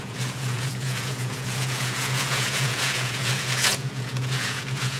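Paper towel pulled and torn from a roll and handled, a papery rustling with a sharper rustle about three and a half seconds in, over a steady low hum.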